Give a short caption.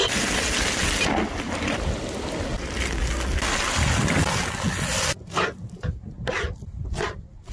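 A kazan over a campfire.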